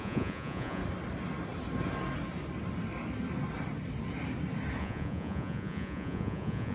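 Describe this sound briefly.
Jet noise from an Airbus A319-132 airliner's IAE V2500 turbofan engines passing overhead: a steady rumble that grows slightly louder.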